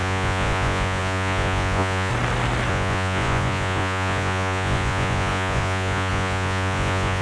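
Steady hiss and low hum of an old film soundtrack, with a single click about one and a half seconds in.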